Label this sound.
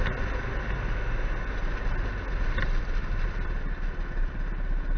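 go kart engine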